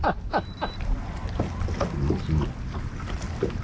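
Steady low rumble of open-air ambience aboard a small fishing boat on a lake. A few short voice sounds fall quickly in pitch about half a second in.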